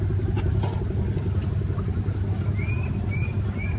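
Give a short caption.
Steady low rumble.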